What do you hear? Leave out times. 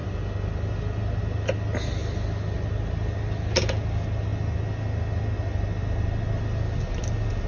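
Scattered small clicks and scrapes of shattered iPhone 11 back glass being chipped off the frame with a hand tool.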